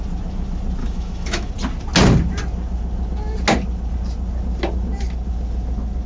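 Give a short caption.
The camper bus's engine idles steadily.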